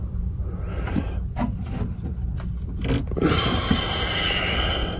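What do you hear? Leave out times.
Hands handling and pressing a small metal EMP Shield unit into place against the truck's wheel-well metal. There are a few light clicks and knocks.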